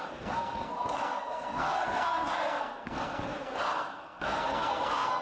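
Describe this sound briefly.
A large group of voices chanting and shouting in unison, holding long drawn-out calls, punctuated by sharp percussive slaps as in a haka-style war dance.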